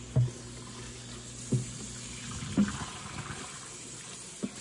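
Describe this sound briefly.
Tap water from a kitchen faucet's pull-down sprayer running onto the plastic tank of a Levoit LV600S humidifier and into a stainless steel sink, with three sharp knocks along the way.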